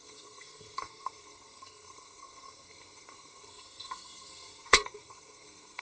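Underwater sound through a diving camera's housing: a faint steady hiss with scattered small liquid clicks, and one sharp, much louder knock about four and a half seconds in.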